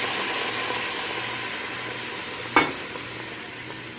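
Browned pork sizzling in a frying pan, the sizzle dying down steadily as sauce is poured back in over the meat. A single sharp knock about two-thirds of the way through.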